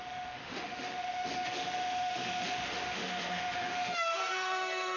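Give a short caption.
Passenger express hauled by a Siemens Husarz (EU44) electric locomotive passing.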